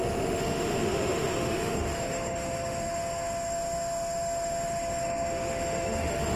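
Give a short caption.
Electric ducted fan of a small foam RC jet running in flight, heard from a camera slung under the fuselage.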